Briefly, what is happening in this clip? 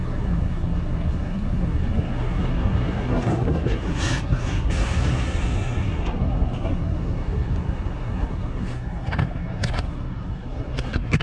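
Semi-truck engine running as the tractor pulls forward to draw out a telescopic trailer's extension.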